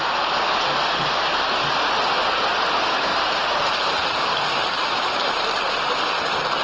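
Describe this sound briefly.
Large audience applauding.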